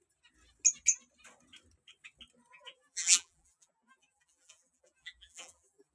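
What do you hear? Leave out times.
Small cage finches calling.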